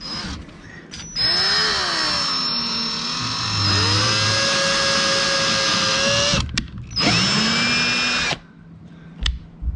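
Ryobi 18 V cordless drill boring a pilot hole through a plastic kayak mount plate and hull, in two runs: a long one of about five seconds, whose whine dips in pitch and then rises and holds, and a short one of about a second and a half.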